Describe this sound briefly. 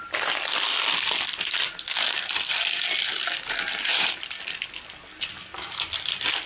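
Plastic packet of sotanghon glass noodles crinkling and rustling as it is handled and opened, on and off.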